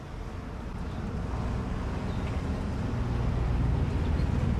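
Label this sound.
car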